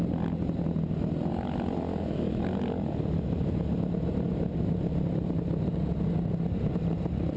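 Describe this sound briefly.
Dirt bike engine heard up close from an on-board camera, revving up and dropping back several times as the rider shifts through the gears.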